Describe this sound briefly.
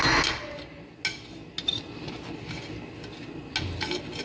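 Utensils clinking and scraping against a bowl and a round metal cake pan as cake batter is transferred: scattered light clicks and taps.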